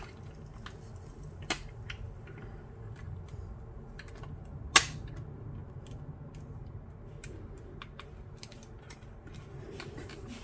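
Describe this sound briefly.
Sharp clicks and taps at irregular intervals.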